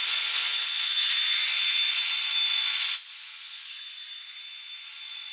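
Cordless 4.5-inch angle grinder with a 60-grit flap disc grinding the cutting edge of a Honda HRR216 lawn mower blade to sharpen it: a steady high whine over a loud grinding hiss. About three seconds in, the disc comes off the blade and the grinder spins freely, quieter.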